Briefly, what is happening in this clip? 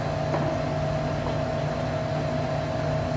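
Steady whir of a small motor or fan running, with a constant hum in it.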